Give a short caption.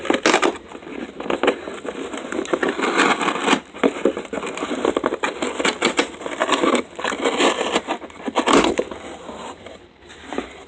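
Cardboard shipping box being opened by hand: a pen scraping and poking through the packing tape, tape tearing, and cardboard flaps rustling and scraping, in an irregular run of scrapes and clicks.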